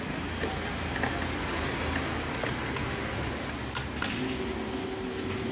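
A screwdriver working on the terminal bolts of a new scooter battery, giving a few sharp clicks, two of the loudest close together about three and a half seconds in, over a steady low hum.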